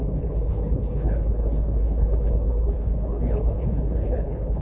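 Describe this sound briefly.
Commuter train running along the track, heard from inside the carriage.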